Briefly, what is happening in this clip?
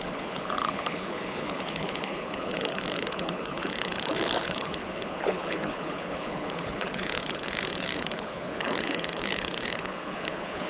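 A spinning reel's drag clicking as a hooked carp pulls line off it. It starts as separate clicks.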